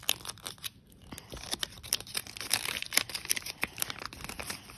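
Folded paper instruction leaflet from a Kinder Joy toy crackling and rustling as it is unfolded by hand: a run of small crisp crackles, busiest in the middle.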